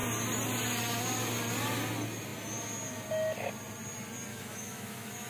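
Small quadcopter drone's propellers whining, the pitch rising and falling as it manoeuvres, then steadier and fainter as it flies off. A short beep about three and a half seconds in.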